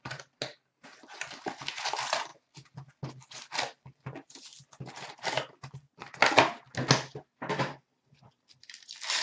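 Hands opening a hockey card box and its card packs: wrapper crinkling and packaging tearing in irregular bursts of crackle and rustle, with a longer stretch of tearing and rustling near the end as a pack is torn open.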